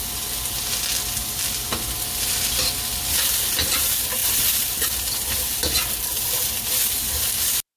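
Shredded carrots and slaw sizzling in oil in a wok, stirred with a metal spatula that clicks and scrapes against the pan again and again. The sound cuts off suddenly near the end.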